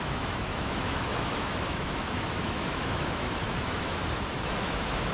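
Whitewater rapids of the Düden River cascading through a rocky gorge: a loud, steady rush of water.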